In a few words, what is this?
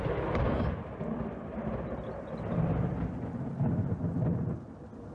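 thunder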